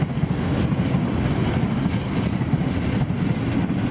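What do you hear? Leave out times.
Freight train of flat wagons rolling past: a steady rumble with wheel clatter over the rails.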